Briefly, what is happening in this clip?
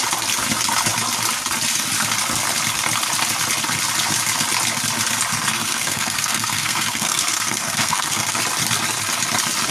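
Water pouring from a garden hose in a steady stream and splashing onto a person bathing under it and onto the ground.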